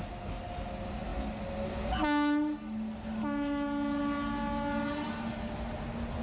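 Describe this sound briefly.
Indian Railways freight train running by with a steady rumble and wheel clatter, while the locomotive sounds its horn.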